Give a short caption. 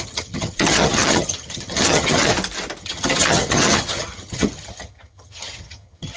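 Thin camper ceiling panel being pried and pulled down from the wooden roof framing: repeated cracks, creaks and scraping bursts as it tears loose.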